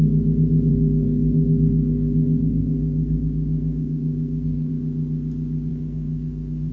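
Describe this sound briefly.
A large hanging gong tuned to G# (about 52 Hz), played gently with a soft mallet: a deep, many-toned shimmering hum.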